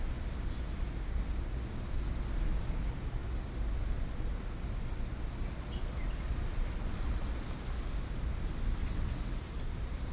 頭城鎮外澳里, Yilan County - In the plaza next to the temple
In the plaza next to the temple, Chicken sounds, Birdsong, Very hot weather, Traffic Sound, Traveling by train
Toucheng Township, Yilan County, Taiwan, 7 July 2014, 14:56